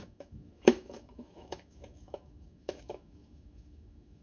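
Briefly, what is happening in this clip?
Wet cut bitter bolete pieces tipped from a mesh strainer into a plastic tub, giving scattered soft knocks and taps.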